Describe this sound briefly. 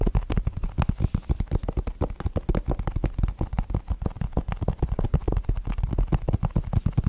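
Long acrylic fingernails tapping fast and continuously on a cardboard eyeshadow palette close to the microphone: a dense patter of sharp clicks with a deep, close-up thud under them.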